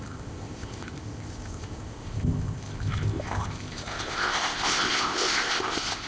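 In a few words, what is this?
water splashing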